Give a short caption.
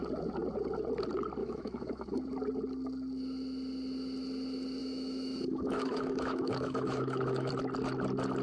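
Scuba diver breathing through a regulator underwater.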